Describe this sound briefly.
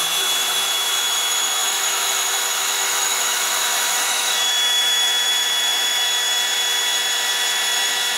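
Router spindle on a homemade MDF CNC machine running as it machines holes and a pocket in an MDF block: a steady whine of several held tones.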